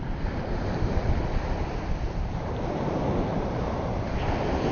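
Sea waves washing, with wind rushing on the microphone.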